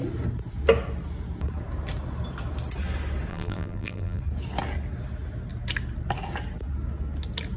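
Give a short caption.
Wooden spoon knocking and scraping against a stainless steel bowl while salad ingredients are added and tossed.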